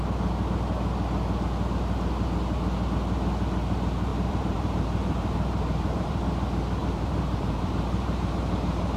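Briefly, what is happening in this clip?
Narrowboat's inboard diesel engine running steadily at cruising speed, a constant low hum.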